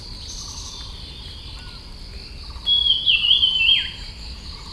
Zhonggua Rd., 桃米里 - Birds singing
Bird sounds
Binaural recordings
Sony PCM D100+ Soundman OKM II
Nantou County, Taiwan, May 2016